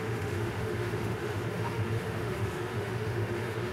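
A steady low hum with an even hiss underneath, unchanging and without distinct clicks or knocks.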